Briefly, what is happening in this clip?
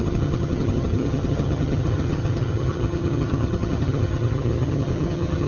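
Two-stroke enduro dirt bike engine running steadily under way at a fairly constant throttle, with a buzzy, even engine note.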